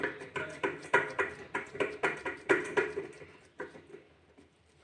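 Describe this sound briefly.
Hands patting and rolling a soft semolina-and-potato dough log on a steel plate.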